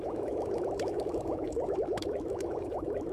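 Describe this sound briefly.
Steady bubbling, water-like noise with a fine crackle, unchanging throughout: the masking sound of a subliminal track, meant to carry affirmations that are not heard.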